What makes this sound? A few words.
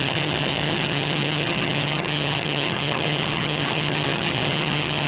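rain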